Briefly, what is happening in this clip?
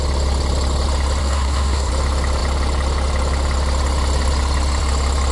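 Scania R410's diesel engine idling steadily.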